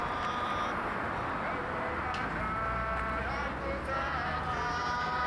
Avenues, Harare, Zimbabwe - Sabbath service
Saturday midday, crossing an open field on Herbert Chitepo, I’m attracted by the sounds of gospel; coming closer, I’m finding a large congregation, all dressed in white, seated on the ground, the Sabbath service of the African Apostolic Church as I learn…